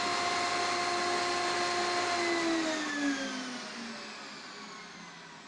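Three-stage vacuum cleaner turbine motor running with a steady high whine and rush of air, then about two and a half seconds in its pitch starts sliding down and the sound fades as the motor spins down.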